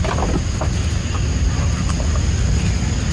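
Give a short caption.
Forest ambience: a steady low rumble under a steady high insect-like hum, with scattered short high chirps.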